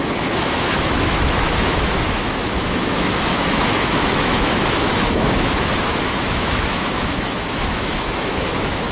二崁村, Xiyu Township - wind and the tree
Small village, Wind
Zoom H2n MS+XY
Penghu County, Xiyu Township